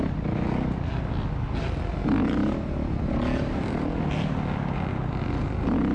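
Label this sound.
dirt bike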